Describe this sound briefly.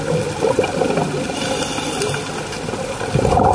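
Scuba diver breathing through a regulator underwater.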